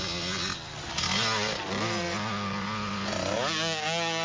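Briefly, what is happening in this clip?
Mini dirt bike engines racing, revving up and down as the riders work the throttle.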